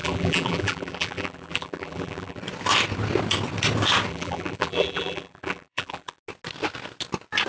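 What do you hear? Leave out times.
Two people biting into and chewing raw apples, with irregular crisp crunches throughout.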